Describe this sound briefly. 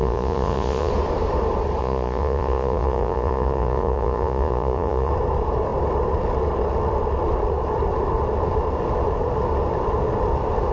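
Steady noise of a vehicle on the move: a constant low rumble with road and wind noise and no change in speed.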